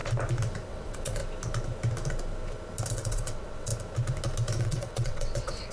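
Typing on a computer keyboard: a run of irregular, fairly faint key clicks, with one louder keystroke near the end.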